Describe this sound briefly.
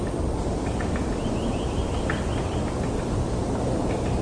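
Outdoor ambience.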